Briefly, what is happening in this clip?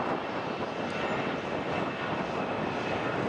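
Airbus A330-300 jet airliner on pushback: a steady rush of engine noise.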